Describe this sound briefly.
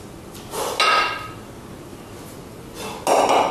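Two 20 kg kettlebells clanking against each other during long-cycle clean-and-jerk reps.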